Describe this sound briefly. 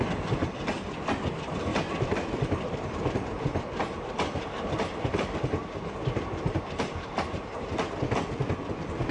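Indian Railways passenger coaches rolling past at close range, their wheels clattering over the rail joints in a steady, unbroken clickety-clack.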